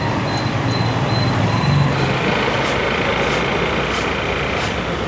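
Street ambience: a steady wash of traffic noise with a low engine hum that swells briefly about one and a half seconds in.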